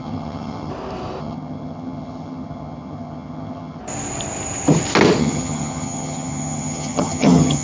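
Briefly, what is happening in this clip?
Metal clanks and knocks from a refrigerated semi-trailer's rear doors as they are handled.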